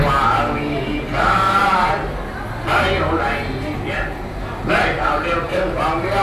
Yuyuan Garden, Shanghai - Yuyuan Garden
walking around the Yuyuan Garden, The famous tourist attractions, Very large number of tourists, Binaural recording, Zoom H6+ Soundman OKM II
Shanghai, China, 21 November 2013, 15:13